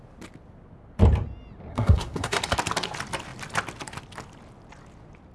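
A door thuds open about a second in. Then a heap of fish tumbles out onto stone paving in a dense clatter of many small knocks lasting about two and a half seconds, thinning out at the end.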